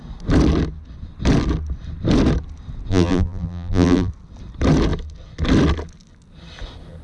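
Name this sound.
rake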